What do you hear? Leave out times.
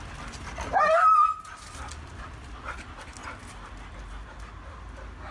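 Two dogs, a German Shepherd and a Doberman, playing: panting, broken by a few short, sharp barks.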